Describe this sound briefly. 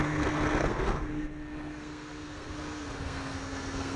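Electric motor and propeller of a ParkZone T-28 radio-controlled model plane, heard from a camera mounted on the airframe.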